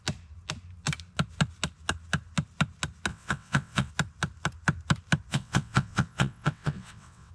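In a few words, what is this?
batoning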